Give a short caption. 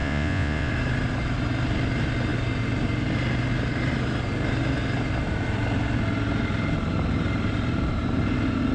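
Trail motorcycle engine running as the bike is ridden along a dirt track, its pitch drifting up and down with the throttle, over a steady rush of wind noise.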